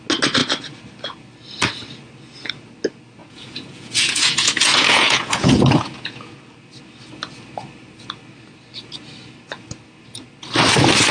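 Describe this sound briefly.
Sheets of newspaper being handled and torn.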